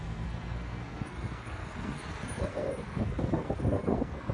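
Car engine hum and road traffic heard from inside a car in slow city traffic. From about two and a half seconds in, gusty wind buffets the phone's microphone.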